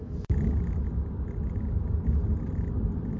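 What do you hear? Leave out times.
Low, steady wind rumble and road noise on a camera riding on a motorcycle at cruising speed, with the bike running underneath.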